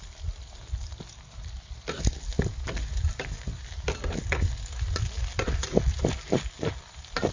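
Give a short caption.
Rat meat sizzling as it fries, with frequent scraping clicks from being stirred.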